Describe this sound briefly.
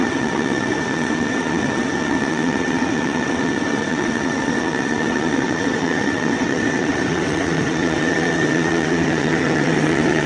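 Dainichi BX45 CNC turning center running.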